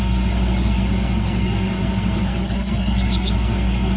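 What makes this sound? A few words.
songbird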